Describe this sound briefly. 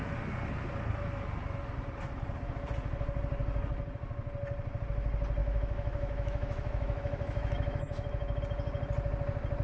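Motorbike riding through city traffic.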